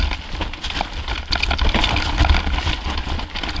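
Mountain bike clattering and rattling over a rocky trail on a fast descent, a string of irregular knocks and clicks, with heavy wind rumble on the microphone.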